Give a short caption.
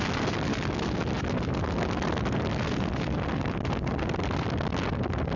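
Wind buffeting the microphone of a moving car, a loud steady rush with the car's road noise beneath it.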